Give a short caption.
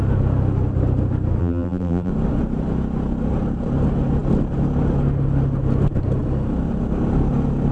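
Bajaj Pulsar NS200 motorcycle's single-cylinder engine running under way.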